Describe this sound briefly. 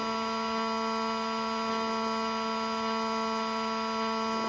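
Cessna 150's four-cylinder Continental O-200 engine and propeller running steadily at low taxi power: one constant droning hum at an even pitch.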